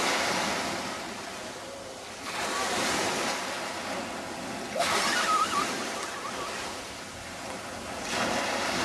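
Sea waves and wind on the microphone: a rushing noise that swells and fades every two to three seconds.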